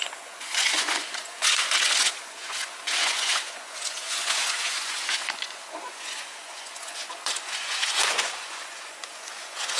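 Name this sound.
leaves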